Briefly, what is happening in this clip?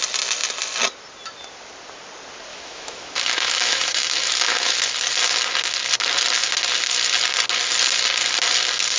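Stick (arc) welder crackling and sizzling as beads are run on steel plate.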